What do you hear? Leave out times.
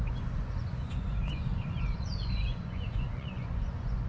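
Several songbirds calling: sharp falling whistles a few times, a short trill early on, and many small chirps. Underneath runs a steady low rumble.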